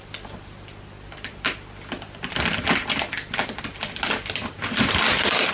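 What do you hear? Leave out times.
Clear plastic wrapping around a rolled-up mattress topper crinkling and crackling in bursts as a small handheld safety cutter slits it open.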